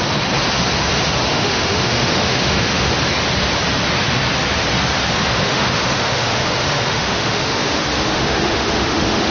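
Steady, even rush of water from a waterfall and its stream, with no breaks or changes.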